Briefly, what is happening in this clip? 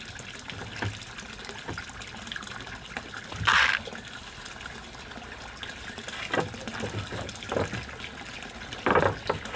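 Steady water trickling from the koi pond, with scattered knocks and clicks of wooden deck boards being handled.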